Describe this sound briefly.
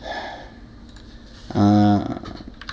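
Computer keyboard typing in short bursts of clicks with a long pause between.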